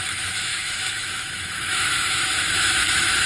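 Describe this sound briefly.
Snowboard riding down through deep powder: a rushing hiss of snow under the board mixed with wind on the microphone, swelling and fading with the turns.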